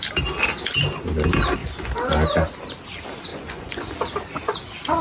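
A metal spoon clinks sharply against a ceramic mug twice, about a second and one and a half seconds in. Behind it a bird gives repeated short falling chirps, about two a second, and chickens cluck softly.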